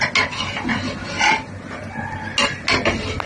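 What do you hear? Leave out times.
A slotted spatula mixing layered biryani rice in a metal cooking pot: soft rustling of rice with about six sharp clacks as the spatula knocks against the pot's side and rim.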